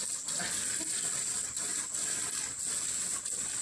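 Garden hose spray nozzle jetting water into a shallow plastic paddling pool: a steady gushing hiss with splashing, dipping briefly a few times.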